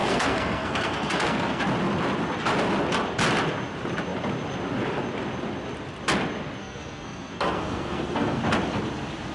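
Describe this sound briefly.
Heavy salvage machinery working on wrecked steel bridge truss: a crane's hydraulic grapple banging and clanking against the twisted steel, over a running diesel engine.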